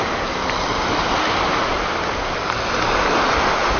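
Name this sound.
ocean waves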